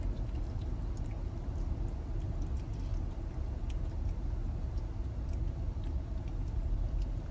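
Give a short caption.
Steady low rumble of a moving car heard from inside the cabin, with wind buffeting in through an open side window.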